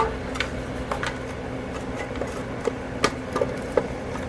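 Irregular light clicks and ticks of small screws and a screwdriver being handled during a repair, over a faint steady hum.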